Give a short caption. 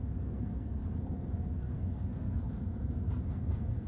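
Boeing 787-9 at takeoff power heard inside the cabin: a steady, loud low rumble from the GEnx engines and the takeoff roll.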